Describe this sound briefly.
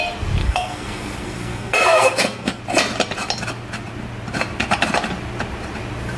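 Stainless steel rice cooker lid being set onto the cooker's pot, metal clinking and scraping against the rim in three short bursts.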